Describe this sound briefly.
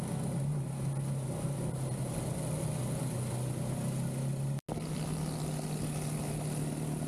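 Motorcycle engine running steadily under way, its pitch climbing and settling back as the throttle changes.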